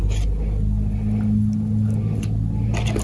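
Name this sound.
hum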